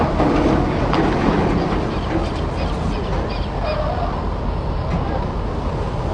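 Loud steady rumble and rushing noise on a ship's deck, with people's voices raised over it now and then.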